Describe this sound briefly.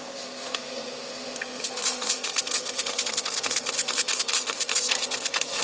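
A steady electrical hum with scattered light clicks.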